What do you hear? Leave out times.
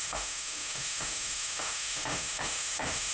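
Minced garlic sizzling in olive oil in a frying pan as it is sautéed to brown, with a wooden spatula stirring it and scraping and tapping against the pan at irregular intervals.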